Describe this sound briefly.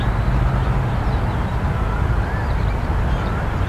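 Dawn countryside ambience: many birds chirping and calling over a steady low rumble.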